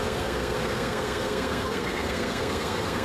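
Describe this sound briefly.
Steady hum of a honey bee colony crowding the frames of an opened hive.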